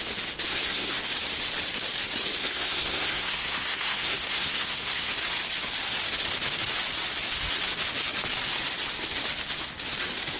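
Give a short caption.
Plastic-gloved hands rubbing and kneading a wet, soapy Karachay-wool felt slipper against bubble wrap as it is fulled. The sound is a continuous hissing rub with many small crackles.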